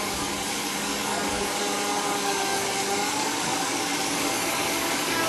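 Homemade sawmill running steadily between cuts: a constant hissing machine noise with a whine that slowly rises and falls in pitch.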